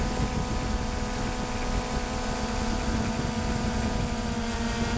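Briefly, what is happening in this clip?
DJI Phantom quadcopter's motors and propellers running close to the on-board GoPro microphone, a loud steady buzzing whose pitch slides up and down as the motors change speed. A thin high steady whine runs through it, with some wind rumble on the microphone.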